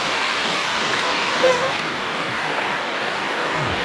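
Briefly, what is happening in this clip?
Heavy rain falling steadily.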